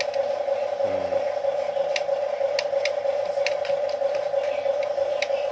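Huina remote-control toy excavator's electric motors whining steadily as it moves, with scattered sharp plastic clicks and clacks from the toy.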